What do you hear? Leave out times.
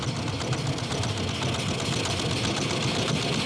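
Jb-class steam locomotive approaching under steam, its rapid exhaust chuffs growing steadily louder as it comes closer.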